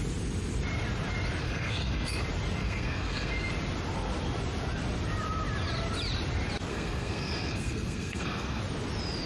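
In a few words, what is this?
bird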